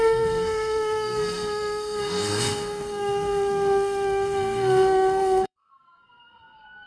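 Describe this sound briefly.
A man howling like a wolf.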